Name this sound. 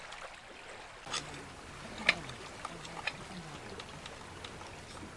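camping gear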